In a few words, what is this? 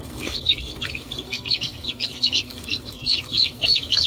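chick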